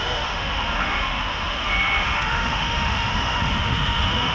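Small handheld electric leaf blower running steadily, a high whine over a rush of air, blown into a smoldering brush pile to fan the fire.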